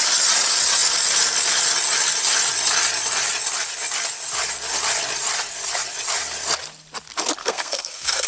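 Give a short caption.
Hand ice auger cutting through wet lake ice: a steady rasping, crunching scrape of the blades as it is cranked round.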